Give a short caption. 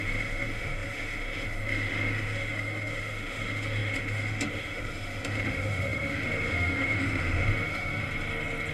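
Volvo L70 wheel loader's diesel engine heard from inside the cab, running steadily under load while pushing snow.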